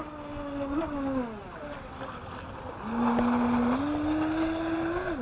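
Atomik Barbwire 17 RC boat's electric motor on a 3-cell LiPo, whining under throttle. The pitch dips and falls away at about a second and a half, climbs back from about three seconds in at its loudest, then cuts off sharply near the end as the throttle is released.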